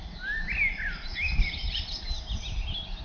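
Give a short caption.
Woodland birdsong: several birds singing and calling with short chirps and rising-and-falling whistled notes, over a low rumble.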